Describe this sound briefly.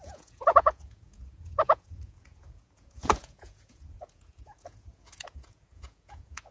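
Soft, scattered single and double clucks from birds feeding at a seed feeder.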